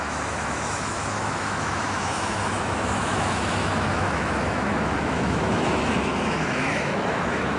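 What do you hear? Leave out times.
Steady vehicle noise: a continuous rumbling hiss with a low hum that shifts in pitch a few times.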